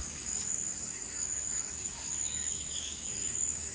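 Steady high-pitched insect chorus, a continuous even drone.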